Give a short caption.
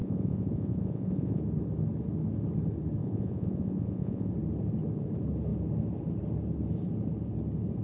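Steady low rumble of seaside outdoor ambience, with a few faint, brief hissing swishes.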